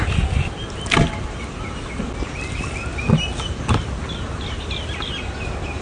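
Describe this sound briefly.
A knife cutting through raw pork belly on a wooden cutting board: a handful of sharp, widely spaced knocks as the blade strikes the board.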